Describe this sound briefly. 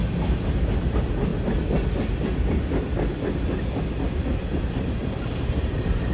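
CN freight train's tank cars and boxcars rolling past: a steady low rumble of steel wheels on rail, with scattered clicks from the wheels.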